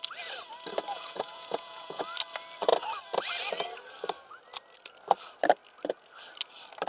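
Rapid, irregular knocks and clatter of car tires and a stepladder being handled as tires are loaded into wall racks, sped up, with short squeaks among the knocks.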